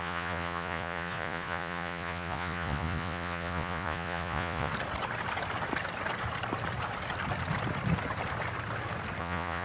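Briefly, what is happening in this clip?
A dense school of fish thrashing at the water's surface, a steady churning splash of water.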